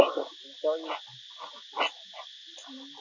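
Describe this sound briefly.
Steady, high buzzing of forest insects.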